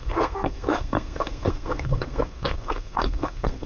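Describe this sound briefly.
Close-miked eating sounds.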